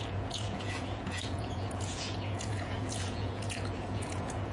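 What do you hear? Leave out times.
Close-up eating sounds: mouth chewing and smacking with scattered sharp clicks, and fingers squishing rice mixed by hand on a plate, over a steady low hum.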